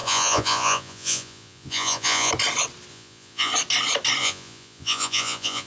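Black felt-tip marker drawing on paper: four faint bursts of quick scratchy strokes, each about a second long with short pauses between, as small curved feather lines are drawn.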